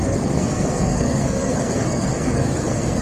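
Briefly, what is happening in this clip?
Distant freight train rumbling steadily across a high steel trestle, slowly fading as the tail end passes. A steady high insect drone from the surrounding trees runs underneath.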